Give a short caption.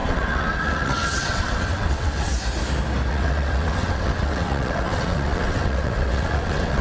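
Ride-film soundtrack of a roller coaster: a steady, loud rumble and clatter of cars running along the track.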